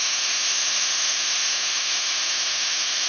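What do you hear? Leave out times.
Compressed air rushing out of a tire through an Apex RPV rapid air-down valve stem with its pull tab open, deflating it from about 70 toward 30 PSI.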